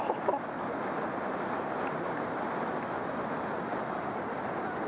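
Steady rushing roar of a high-volume whitewater river in spate, with water churning through large breaking waves.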